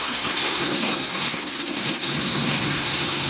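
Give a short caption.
Angle grinder cutting off a rusted, seized bolt on the underside of a steel mower deck. It starts abruptly: a harsh grinding hiss over the motor's whine.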